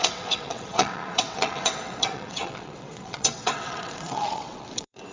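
Irregular clicks and knocks of metal frame pieces being handled and a bracket being slotted into the frame by hand, some with a short metallic ring.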